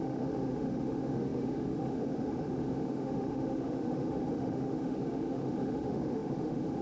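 Steady drone of the Kodiak 100's single turboprop engine and propeller at cruise power, with a constant low hum that does not change in pitch or level.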